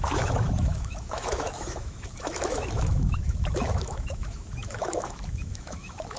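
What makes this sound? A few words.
wading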